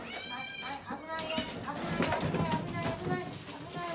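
Several cats meowing for food as the bowls are brought to them, with one loud, arching meow about half a second in and shorter calls after it.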